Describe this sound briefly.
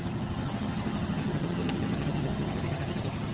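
A motor vehicle's engine passing by.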